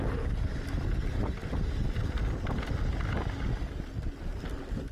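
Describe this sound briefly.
Mountain bike descending a dirt trail at speed: wind buffeting the camera microphone over the rush of tyres on dirt and the bike rattling, with a few short squeaks.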